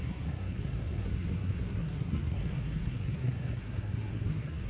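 A steady low rumble with no clear pitch, typical of distant traffic or engine noise.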